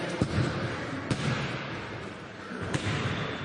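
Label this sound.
basketball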